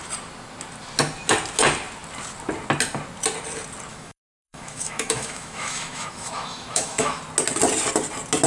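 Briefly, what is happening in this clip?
Metal kitchen tongs clicking and tapping against a plate and the fried fritters as they are arranged: scattered light clicks and knocks at irregular intervals.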